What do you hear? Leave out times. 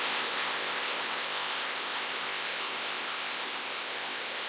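Water pouring over low tiered limestone cascades into shallow pools of a waterfall: a steady, even rushing. A thin steady high-pitched whine sits above it.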